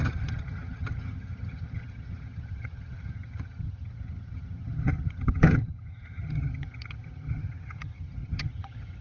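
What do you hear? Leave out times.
Wind buffeting an onboard camera microphone, with knocks and rustles as the camera is handled.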